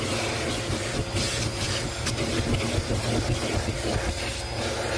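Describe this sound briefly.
Bissell Helix vacuum running steadily through its crevice tool as it sucks wood chips off car floor carpet, the chips crackling and rattling up the tool and hose. The tool's tip rubs and clicks over the carpet pile.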